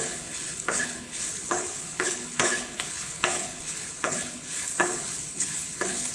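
Green chillies sizzling in oil in a metal kadai while a wooden spatula stirs them, scraping across the pan in repeated strokes, about one to two a second.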